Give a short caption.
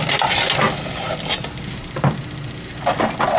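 Irregular clinks, knocks and clatters of hard parts and tools being handled and set down.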